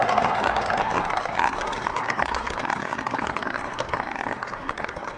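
A large crowd applauding, with a burst of cheering at the start; the clapping fades away gradually.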